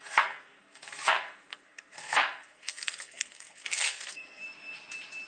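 Chef's knife slicing through a white onion onto a cutting board: three slow, crisp cuts about a second apart, each ending on the board, then a quicker run of lighter scrapes and clicks. A faint steady high tone comes in near the end.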